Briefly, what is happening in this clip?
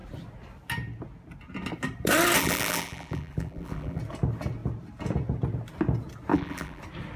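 Handheld pneumatic driver running screws into the metal side frame of an auditorium chair, in two short runs of the air motor.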